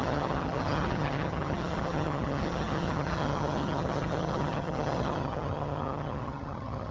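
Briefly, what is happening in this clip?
A train passing close overhead on a steel girder railway bridge.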